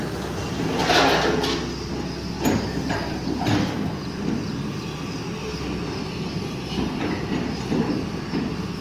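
Hydraulic excavator's diesel engine running with a steady low rumble. A louder clattering burst comes about a second in, and a few sharp knocks follow.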